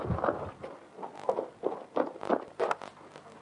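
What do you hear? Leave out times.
An irregular series of knocks and clicks of varying strength.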